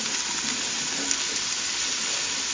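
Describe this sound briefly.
Sliced white onion and green chilies sizzling in hot oil in a stainless steel pot as they fry toward golden brown.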